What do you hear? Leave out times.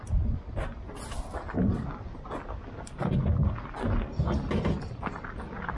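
Scattered clicks, clunks and knocks of a car boot lid being opened and a plastic storage crate being handled and its lid unclipped.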